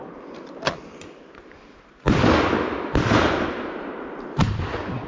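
Shotgun shots at flying ducks: a faint shot about half a second in, then two loud shots less than a second apart, each echoing and dying away, and another sharp shot about a second and a half later.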